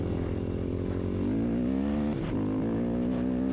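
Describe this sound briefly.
An engine running steadily.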